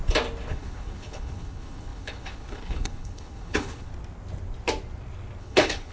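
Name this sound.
bumper strip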